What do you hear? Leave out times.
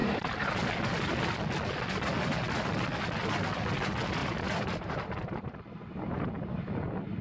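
Fast train passing directly over the rails, heard from the track bed beneath it.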